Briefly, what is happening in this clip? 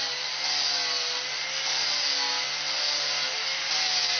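Corded angle grinder with an abrasive disc running against a wooden door frame, its motor pitch wavering as the disc is pressed into the wood.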